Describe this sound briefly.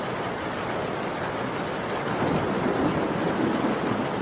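Steady heavy rain.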